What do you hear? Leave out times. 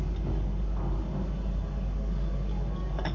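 Steady low mechanical hum.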